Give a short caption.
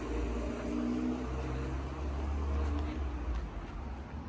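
A car driving past on the street.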